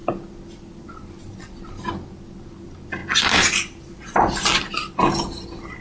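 Page of a hardcover picture book being turned and handled: a few faint, brief paper rustles in the second half, otherwise near silence.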